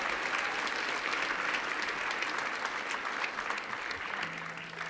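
Concert audience applauding, the clapping dying away near the end.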